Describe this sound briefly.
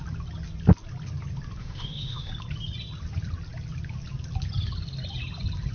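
Water trickling among rocks as steady outdoor ambience.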